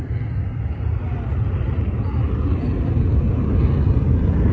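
Distant F-16 fighter jet engine on its takeoff, a low rumble that slowly grows louder.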